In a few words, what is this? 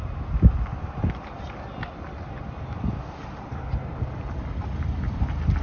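handling noise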